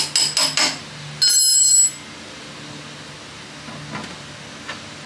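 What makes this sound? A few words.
ratchet wrench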